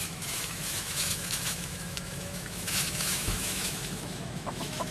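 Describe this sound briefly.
Chickens clucking as they forage.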